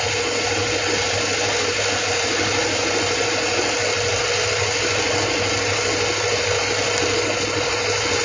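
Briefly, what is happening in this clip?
Brastemp 6th Sense top-loading washing machine on its spin, the basket turning fast.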